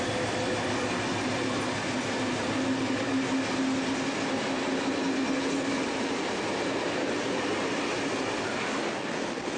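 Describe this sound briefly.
Class 56 diesel locomotive with its Ruston-Paxman V16 engine passing at the head of a freight train.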